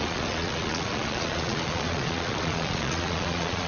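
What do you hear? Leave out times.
Steady rain falling on dense tropical foliage: an even hiss with faint scattered drop ticks.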